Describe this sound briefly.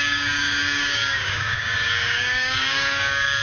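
The 1981 Arctic Cat El Tigre 6000's 500cc two-stroke engine running hard at race speed under a steady rush of wind and snow.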